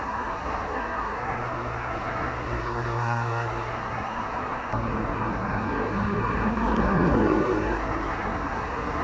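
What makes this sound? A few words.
road traffic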